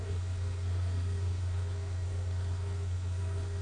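Steady low electrical hum with a couple of faint higher tones above it, the noise floor of a poor-quality microphone.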